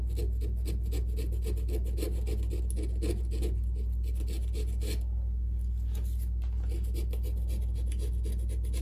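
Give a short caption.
Thin metal pick scraping and rubbing along the edge of a Samsung Galaxy Note 9's opened frame, an irregular scratching with a few small clicks, over a steady low hum.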